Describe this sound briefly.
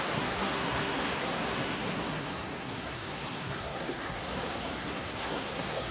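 River water rushing and churning over rock ledges and through a rock channel.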